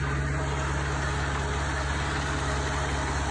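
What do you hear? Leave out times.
Komatsu D20P bulldozer's diesel engine running steadily.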